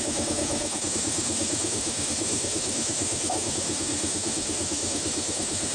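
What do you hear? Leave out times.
Air compressor running steadily, with a constant high hiss of compressed air through the paint spray gun.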